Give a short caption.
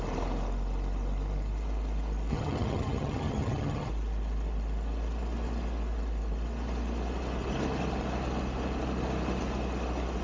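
ATV (quad) engine running while being ridden over snow.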